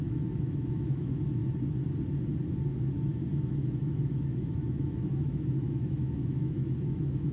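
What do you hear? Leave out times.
Steady in-flight cabin noise of a Boeing 757-200, heard from a window seat over the wing: a constant loud rush of airflow and engine drone, with a faint steady whine on top.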